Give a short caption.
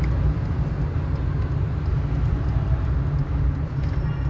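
Car engine hum and tyre-on-road rumble heard from inside the cabin while driving in city traffic.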